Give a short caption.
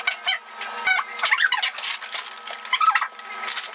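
Crinkling of plastic wrapping and rustling of a large paper instruction sheet being unfolded, with clicks and short squeaks of plastic parts as a baby swing is put together.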